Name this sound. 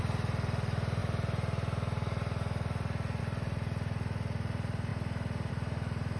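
lawn mower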